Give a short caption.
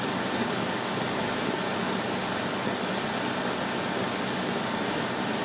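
Steady, even rushing noise that does not change in level, with a couple of faint clicks.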